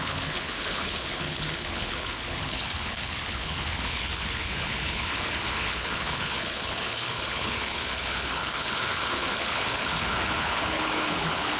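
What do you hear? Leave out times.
Kato model trains, an Allegra multiple unit and a Ge 4/4 locomotive, running on the layout's track: a faint steady hiss of small motors and wheels with scattered light clicks.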